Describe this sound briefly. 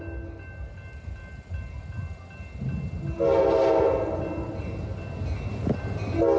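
Grade-crossing warning bells ring steadily while an approaching Amtrak passenger train sounds its horn for the crossing: five blasts growing louder, the fourth short and the last long and loudest.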